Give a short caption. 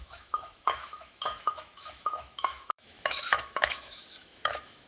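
Wooden pestle pounding green papaya salad in a clay mortar, with a metal spoon clinking and scraping against the mortar as the salad is turned. Quick, repeated strikes come in several runs, each strike with a short ringing note.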